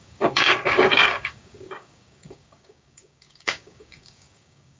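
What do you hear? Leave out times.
Scattered small clicks and taps of a hard-plastic action figure and its parts being handled.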